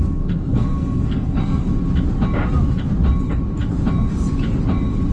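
NJ Transit passenger train running, heard from inside the car: a steady low rumble with repeated clicks of the wheels over rail joints and a faint steady whine.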